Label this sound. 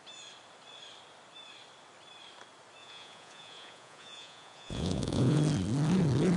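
bird, person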